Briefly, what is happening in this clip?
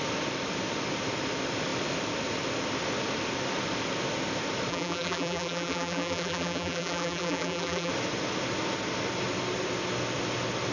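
Single-engine propeller airplane heard from inside the cabin in flight: the engine and propeller drone steadily under a constant rush of air.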